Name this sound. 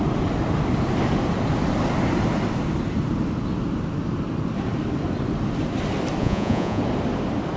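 background noise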